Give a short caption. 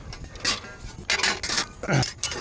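Stainless steel side panels of a Lifedoo UROD Fire Pro portable grill clinking and clanking against each other as they are slotted together, a series of irregular sharp metal knocks.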